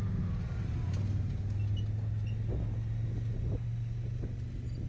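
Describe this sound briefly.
Side-by-side utility vehicle's engine running steadily with a low, even hum as it drives off pulling a trailer.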